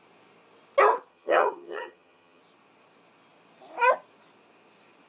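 Basset hound puppy barking: three short barks in quick succession about a second in, then a single bark about two seconds later.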